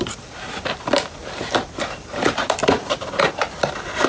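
Cardboard and paper packaging handled by hand: irregular rustles, crinkles and small clicks, the sharpest about three seconds in.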